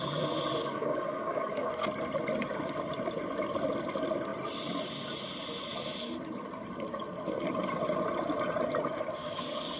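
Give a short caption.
Scuba diver breathing through a regulator underwater.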